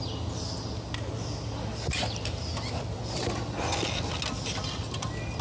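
Screwdriver working against the clutch disc and plate of a Volvo truck double-disc clutch assembly, nudging the disc into line: a few sharp metal clicks, the loudest about one and a half seconds in, over a steady low hum.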